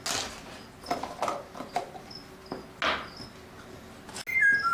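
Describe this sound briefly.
Whistling.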